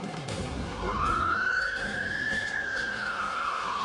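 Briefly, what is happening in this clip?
Ambulance siren wailing: a quick rise in pitch.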